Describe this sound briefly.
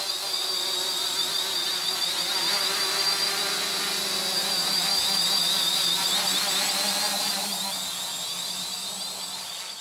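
Quadcopter with four Cobra 2217 950kv brushless motors spinning 10x4.5 propellers, flying with a steady whine.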